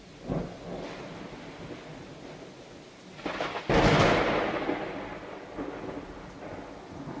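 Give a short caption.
Heavy rain with two claps of thunder.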